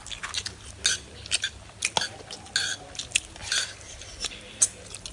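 People eating rice and brown stew chicken: chewing, with scattered light clicks of a spoon in a bowl.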